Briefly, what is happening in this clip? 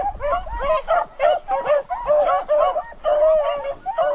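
A pack of beagles baying on a rabbit track.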